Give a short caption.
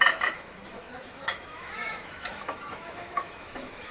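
Metal spoon clinking and scraping against a plate as a soft mixture of fried onions, ghee and milk is stirred. The taps are scattered.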